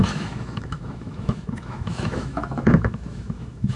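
Hands pressing and kneading kinetic sand in a tray, soft scrunching and rustling swishes with small clicks, and one sharper knock about three seconds in.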